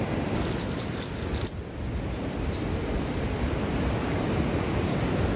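Wind buffeting the microphone over the steady wash of surf. Brief light clicks and rustles between a half and one and a half seconds in, from a treble-hooked minnow lure being worked out of a sea bass's mouth.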